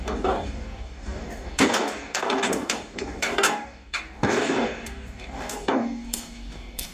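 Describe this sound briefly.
Hammer blows on a steel truck chassis rail held in a screw clamp.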